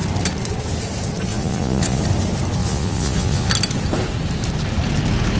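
Clear plastic bag crinkling and small plastic jelly cups clicking against each other as they are dropped into the bag, with a few sharp clicks over a steady background hum.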